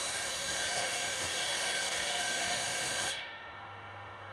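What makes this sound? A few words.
circular saw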